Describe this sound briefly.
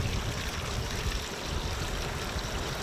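Water pouring in a steady stream from a metal bucket into a stainless steel colander and splashing through its holes, straining out a catch of soft-shell sand fleas (mole crabs).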